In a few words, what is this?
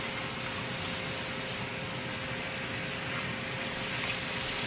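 frying pan sizzle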